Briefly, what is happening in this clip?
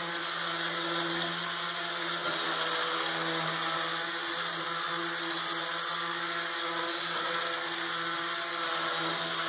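Ryobi One+ P400 18-volt cordless corner sander running steadily, its vibrating (not rotating) pad working 100-grit sandpaper along a wooden board: a steady motor hum under a continuous hiss of abrasive on wood.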